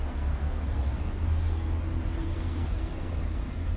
Saint-Gilles, Belgium - Depot King
At the entrance of a depot for trams. Koningslaan.
Binaural.